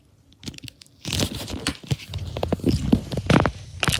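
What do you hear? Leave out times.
Plastic snack pouch of Feastables MrBeast Cookies being handled and torn open, with lots of sharp crinkling and crackling and a few knocks, on and off throughout.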